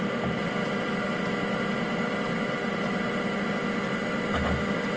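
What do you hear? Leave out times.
IBM PC AT (5170) running: a steady hum and whine from its power-supply fan and spinning Seagate ST-4038 MFM hard disk.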